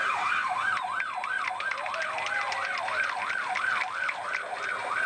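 Police car siren on a fast yelp, its pitch rising and falling about two and a half times a second.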